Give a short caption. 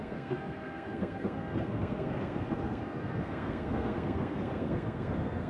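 Steam-hauled train running on jointed track, heard from on board: a steady rumble with the clickety-clack of wheels.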